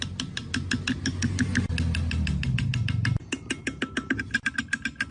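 Rapid, evenly spaced metallic clicking, about six clicks a second, from parts of an overlock sewing machine's mechanism being worked by hand during reassembly. The clicking grows quieter a little before three and a half seconds in.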